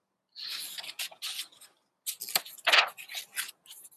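Pages of a hardcover picture book being turned and handled by hand. It is a run of paper rustles and sharp crinkly clicks lasting about three seconds, starting just under half a second in.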